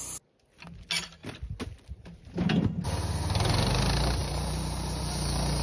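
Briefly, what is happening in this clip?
Wood-Mizer LT15 portable bandsaw mill running steadily, its engine-driven band blade cutting through a Douglas fir log.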